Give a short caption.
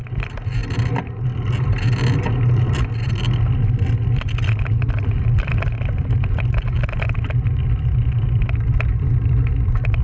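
Steady low rumble of a bicycle ride heard from a handlebar-mounted camera: wind on the microphone and the tyres rolling on asphalt, with scattered clicks and knocks from the bike and its mount.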